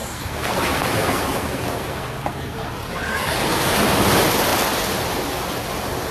淡水榕堤, Tamsui District, New Taipei City - tide
Sound tide, Yacht travel by river
Zoom H2n MS+XY
New Taipei City, Taiwan